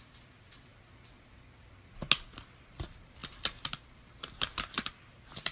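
Laptop keyboard keys clicking in irregular, uneven taps, starting about two and a half seconds in, over a low steady hum.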